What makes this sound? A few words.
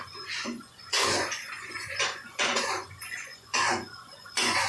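spoon and pan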